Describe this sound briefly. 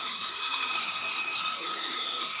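Birdsong played from a television: several bursts of high chirping calls, over a faint steady high tone.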